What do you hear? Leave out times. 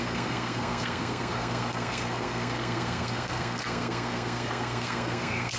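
Close-miked mukbang eating sounds: noodles being slurped and food chewed, with scattered short wet clicks and smacks over a steady low hum.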